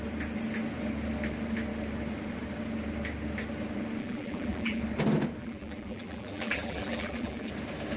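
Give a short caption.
Steady electric-motor hum of workshop machinery, with scattered light metal clinks from a piston, gauge and cylinder being handled and set on a cylinder-boring machine.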